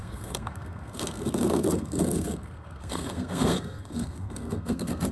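Fillet knife cutting through a whiting along its backbone in several uneven strokes, with small sharp clicks.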